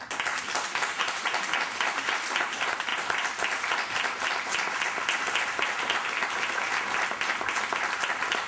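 Audience applauding: many hands clapping together, starting abruptly and holding at a steady level.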